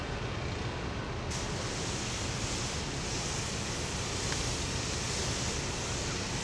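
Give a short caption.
Steady rush of sea surf and wind, with wind buffeting the microphone.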